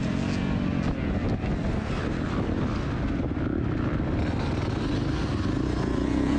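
Motocross dirt bike engine running hard at speed, heard from the rider's helmet camera with heavy wind noise over it; the revs waver as the rider works the throttle.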